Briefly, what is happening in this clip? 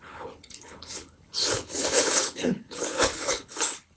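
Udon noodles being slurped and chewed from a bowl: repeated short, hissing slurps in clusters, with quieter chewing between them.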